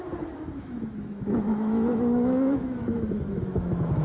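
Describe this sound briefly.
Hillclimb racing car engines at high revs, their pitch repeatedly falling and rising through the bends.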